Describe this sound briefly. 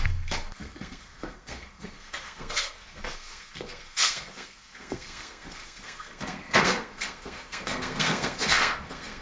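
Scattered knocks, clatters and scraping of stones and tools being handled on a rubble-and-stone floor.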